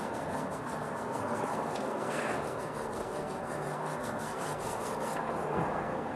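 Paint roller on an extension pole rolling paint across a rough OSB deck floor: a steady rasping rub with a quick pulsing, several pulses a second.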